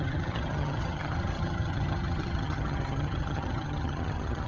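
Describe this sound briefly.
Audi A1's 2.0 TDI four-cylinder diesel engine idling: a low, steady rumble.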